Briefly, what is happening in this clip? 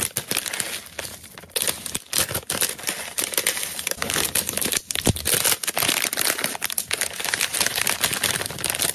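Dry rodent feed being poured and mixed by hand: plastic bags crinkling, and pellets, seeds and hay rattling and rustling into plastic storage tubs, with irregular sharp clicks and short pauses.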